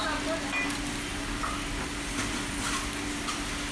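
Steady table-side din of beef sizzling on a tabletop Korean barbecue grill over a constant fan-like hum, with a few light clicks of chopsticks and dishes.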